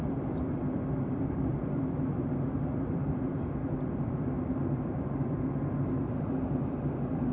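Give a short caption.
Steady in-flight cabin noise of a Boeing 737 MAX 8 heard from inside the cabin: the even rush of its CFM LEAP-1B engines and airflow, with a constant low drone underneath.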